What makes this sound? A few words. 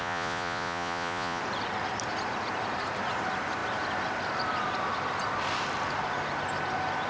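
freight train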